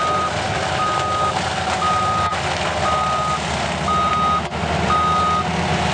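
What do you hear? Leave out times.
Cat 299D compact track loader running hard with its mulching saw head grinding cedar trees and brush: a steady engine drone under the noise of wood being shredded.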